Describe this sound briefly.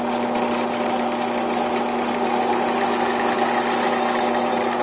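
Central Machinery 12-speed benchtop drill press just switched on and running steadily at speed, its motor giving a steady hum with a strong low tone over a whirring noise.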